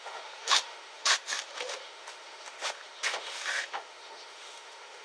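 Scattered short knocks and rustles from things being handled and moved, a few sharp ones in the first four seconds, over a faint steady outdoor background.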